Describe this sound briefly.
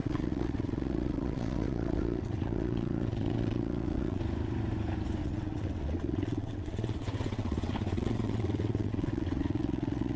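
Dirt bike engine running while being ridden.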